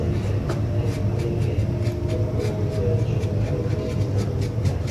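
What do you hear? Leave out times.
Styrofoam sheet being worked over by hand.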